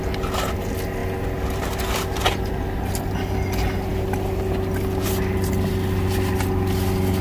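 Steady low hum of a car idling, heard inside its closed cabin, with faint scattered clicks of chewing and a paper burger wrapper being handled.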